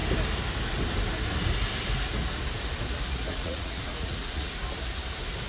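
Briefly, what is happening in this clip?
Ol49 steam locomotive at the platform, a steady low rumble with steam hiss, and a crowd talking.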